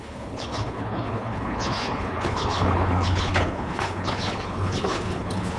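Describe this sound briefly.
Outdoor ambience of small birds chirping in short high bursts over a low steady hum.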